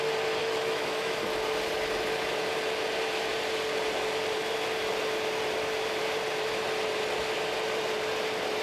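Steady machine hum: a constant mid-pitched whine over an even hiss, with no distinct knife strokes standing out.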